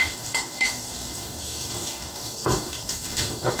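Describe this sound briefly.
Kitchen utensils knocking and clinking against a stainless steel saucepan as vegetable soup is stirred, in scattered taps.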